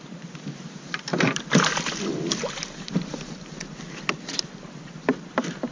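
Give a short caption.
Scattered clicks, knocks and rattles of a fish and fishing gear being handled on a plastic fishing kayak.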